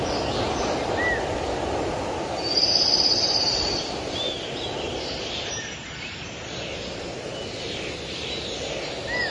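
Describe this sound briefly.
Rural outdoor ambience: a steady low background hiss with scattered bird chirps and calls.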